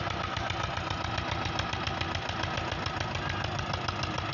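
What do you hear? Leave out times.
Eicher 242 tractor's single-cylinder diesel engine chugging with an even, rapid beat as it labours under load hauling a loaded trailer through sand.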